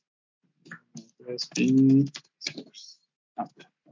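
Fingers typing on a computer keyboard, an irregular run of key clicks as a terminal command is typed. A man's voice gives a short hum about halfway through.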